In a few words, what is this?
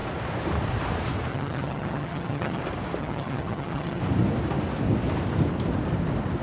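ambient rumble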